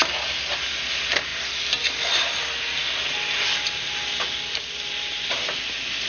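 Chicken pieces and spice masala sizzling in hot oil in a pot while a wooden spatula stirs them, with scattered short scrapes and knocks of the spatula against the pot. The masala is being fried into the chicken.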